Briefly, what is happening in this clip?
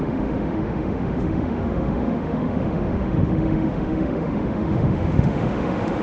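Steady drone of a container ship's machinery heard from its deck, a constant rushing noise with a few held hum tones over it.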